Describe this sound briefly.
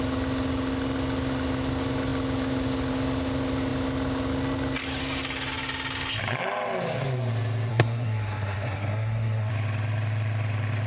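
Lamborghini Gallardo Spyder's V10 idling through an aftermarket LOC exhaust, heard right at the tailpipe.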